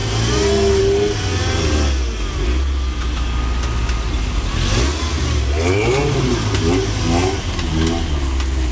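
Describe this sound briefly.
A rock-crawling truck's engine revving up and falling back again and again as the rig crawls and lurches over boulders. Late on it revs harder, with a louder rush of noise.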